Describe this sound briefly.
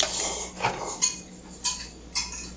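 Walnut shells cracking and snapping as they are pried apart by hand, a run of sharp irregular clicks and crackles.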